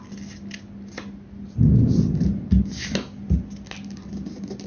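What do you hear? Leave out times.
A sheet of A4 paper being folded and creased by hand on a tabletop: soft rustles, crinkles and small clicks.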